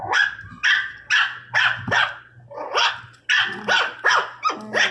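Miniature pinscher puppies yapping in a scuffle over a bone: about a dozen short, high-pitched barks in quick succession, two to three a second.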